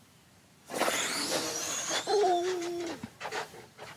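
A pair of RC drag cars launching off the line about a second in: a burst of high motor whine and tyre noise, falling in pitch as the cars run away down the strip, lasting about two seconds. A held 'ooh'-like voice tone comes in over the second half of the run.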